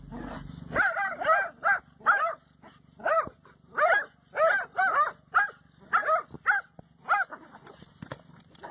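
Dogs barking at a snake they have found, a quick run of about fifteen loud barks that dies down about a second and a half before the end.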